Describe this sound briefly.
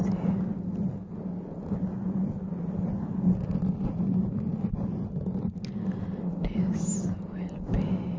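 Long fingernails scratching and rubbing fast over a sponge foam cover right on a microphone, a dense, continuous scratchy rustle with a deep pulsing rumble underneath.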